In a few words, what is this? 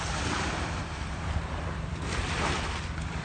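waves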